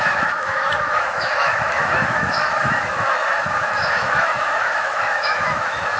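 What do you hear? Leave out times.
A large flock of geese honking as it flies overhead, many calls overlapping without a break.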